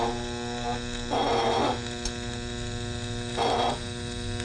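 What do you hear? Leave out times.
TIG welding arc on a 4130 steel tab and tube, a steady electrical buzzing hum from the arc and welder, run deliberately too hot.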